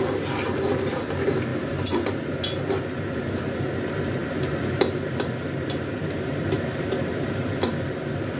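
A spoon stirring beef in masala in an open metal pressure cooker, knocking and scraping against the pot in irregular sharp clicks, over a steady sizzle of the meat frying.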